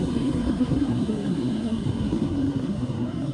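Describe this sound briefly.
Pilatus PC-12's single Pratt & Whitney PT6A turboprop engine and propeller running steadily as the aircraft taxis past.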